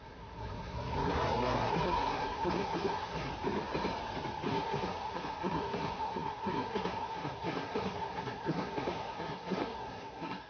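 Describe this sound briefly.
Passenger trains passing close on the line.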